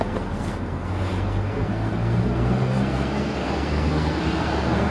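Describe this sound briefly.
Steady workshop background hum.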